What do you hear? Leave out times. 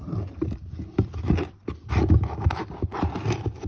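Last of the powder detergent shaken and tipped out of a nearly empty box into a washing machine's detergent drawer.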